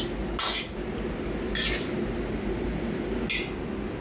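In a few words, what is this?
kitchen utensils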